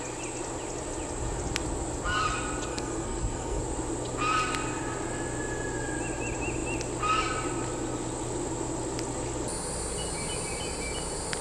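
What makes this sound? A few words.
insects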